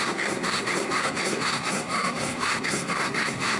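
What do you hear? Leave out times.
Wooden bow-drill spindle grinding back and forth in a wooden hearth board, a rhythmic rasping with each stroke of the bow.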